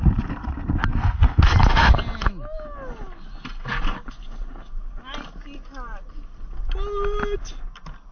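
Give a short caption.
A hooked peacock bass splashing at the side of a small boat and knocking about as it is landed.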